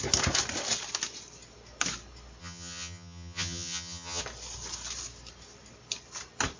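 Loose sheets of paper being handled, rustled and slid against each other, with sharp crinkles and light taps as pages are gathered and folded into a journal signature.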